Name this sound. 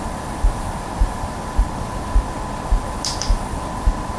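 clicks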